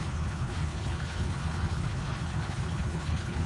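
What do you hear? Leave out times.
Steady low rumble with a faint hiss over it, holding even throughout with no distinct events.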